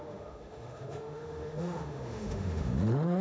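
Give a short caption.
Rally car engine at high revs on a gravel stage.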